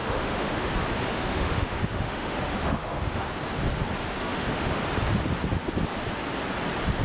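Muddy water surging and washing up over a sloping stone bank in a steady rush, with wind buffeting the microphone.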